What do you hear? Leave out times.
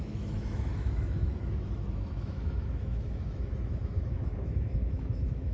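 Heavy construction machine engine running steadily, a deep continuous rumble.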